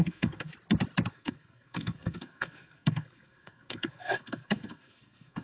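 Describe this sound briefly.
Computer keyboard being typed on: quick, irregular runs of key clicks with short pauses between them.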